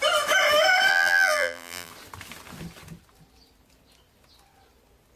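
A single long animal call, lasting about a second and a half and loud, that wavers slightly and drops in pitch at the end. Faint rustling of crumpled newspaper follows it.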